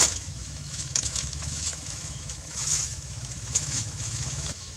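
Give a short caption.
Rustling of dry leaves and camouflage clothing.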